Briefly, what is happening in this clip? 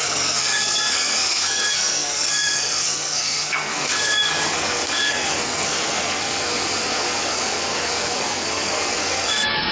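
Tyre repair machinery running: a steady high, wavering whine over a noisy hum, with short squeaky tones that come and go in groups.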